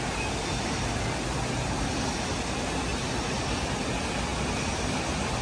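Steady outdoor background noise: an even low rumble with a hiss over it, with no distinct events.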